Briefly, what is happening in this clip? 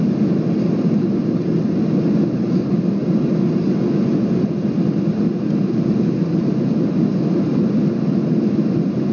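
Cabin noise of a Boeing 737 jet airliner at takeoff power during liftoff and the initial climb: the engines and rushing air make a loud, steady, low-pitched noise that does not change.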